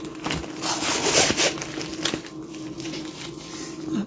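Plastic packaging crinkling and rustling as rolled diamond-painting canvases in clear plastic sleeves are handled, loudest about a second in.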